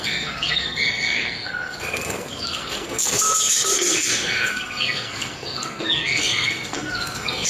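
A flock of budgerigars (Australian parrots) chattering with many quick, overlapping chirps. A loud burst of rapid rustling lasts about a second, starting about three seconds in.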